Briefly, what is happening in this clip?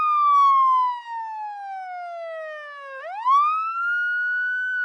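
A run of emergency vehicle siren sounds.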